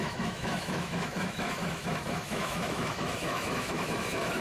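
Steam locomotive chugging at a fast, even rhythm.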